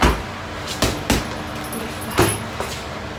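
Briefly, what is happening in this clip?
Boxing-glove punches landing on a hanging Everlast heavy bag: about nine thuds at an uneven pace, some in quick pairs.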